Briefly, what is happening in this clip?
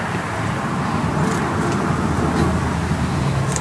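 Wiring and spade connectors being handled against a plastic golf cart panel: a few sharp clicks and taps.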